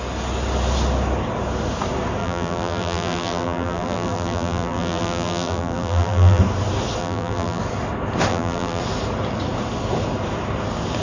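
Garlic cloves frying in hot oil in an iron kadai: a steady, even sizzle. A brief low thump comes about six seconds in, and a sharp click a couple of seconds later.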